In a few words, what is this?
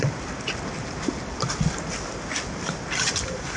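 deer footsteps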